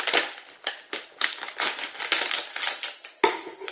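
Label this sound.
chip bag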